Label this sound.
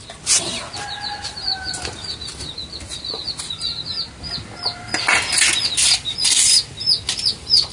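bird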